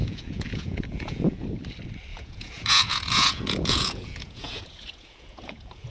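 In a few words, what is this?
fishing reel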